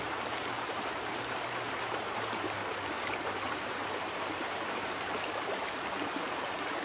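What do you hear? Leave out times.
Shallow mountain creek running over and between boulders and stones: a steady, even rush of flowing water.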